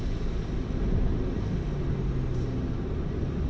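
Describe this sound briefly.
Car engine and tyre noise heard from inside the cabin while driving: a steady low drone.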